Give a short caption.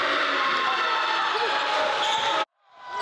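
Live indoor basketball game sound: a basketball dribbled on a hardwood gym floor, sneakers squeaking, and players and spectators shouting in the echoing gym.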